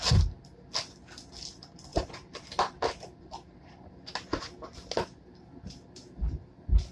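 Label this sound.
food preparation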